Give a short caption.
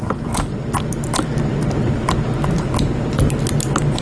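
Scissors snipping at the clear plastic wrap around a small plastic toy: a series of irregular sharp snips and clicks.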